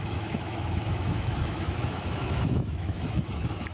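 A moving vehicle's engine and road noise, steady and loud, heard from on board.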